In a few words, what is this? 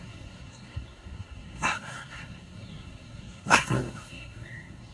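dog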